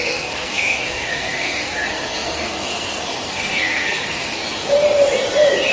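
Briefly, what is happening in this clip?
Birds calling in a forest soundscape.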